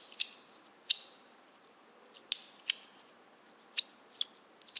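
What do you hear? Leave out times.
ACEdc Milk Cap mini stainless steel haptic coin fidget toy being slid and snapped by hand, its magnetic detents giving sharp metallic clicks. The clicks come at uneven intervals, sometimes singly and sometimes in quick runs of several.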